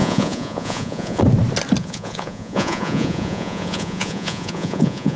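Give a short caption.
A passenger getting into the back of a car, heard from inside the cabin: a string of clicks, knocks and rustles from the rear door and seat.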